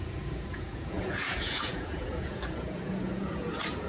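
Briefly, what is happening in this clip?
Steel notched trowel scraping and tapping as it spreads tile mortar on the concrete floor.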